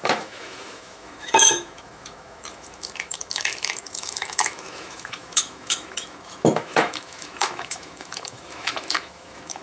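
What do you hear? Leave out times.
Hands kneading and squeezing wet, sticky slime in a glass bowl: scattered squelches and wet clicks.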